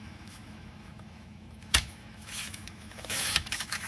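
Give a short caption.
Kraft cardstock and small craft tools being handled on a cutting mat and a plastic paper trimmer: scattered light clicks, taps and paper rustling.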